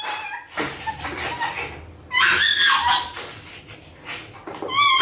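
A toddler's high-pitched, whiny vocal sounds: one short call about halfway through and another near the end.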